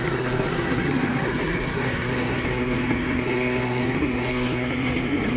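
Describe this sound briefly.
Frontier OS23 portable bandsaw mill's small gasoline engine idling.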